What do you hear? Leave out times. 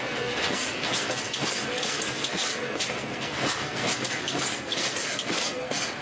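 A line of Taki 1000 tank wagons rolling steadily past, their wheels clicking over the rail joints in a continuous clickety-clack.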